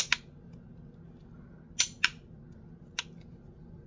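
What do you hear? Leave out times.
Magnetic bean slider fidget toy being slid back and forth in the hand, snapping into its click positions with sharp clicks at irregular intervals, several in quick pairs.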